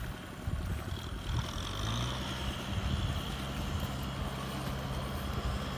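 Tractor engine running steadily, a low hum that settles in about one and a half seconds in, with wind rumbling on the microphone.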